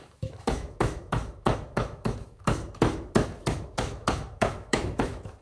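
Leather saddle seat being worked down by hand: a quick, regular run of short strokes, about three a second, as the leather is pressed and rubbed in to compress a wrinkle in the seat.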